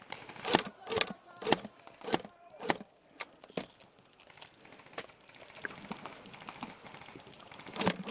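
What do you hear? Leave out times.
Airsoft rifle fire.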